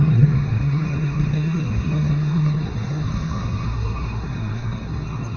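Cartridge tattoo machine running with a steady low hum as its needle works linework into the skin.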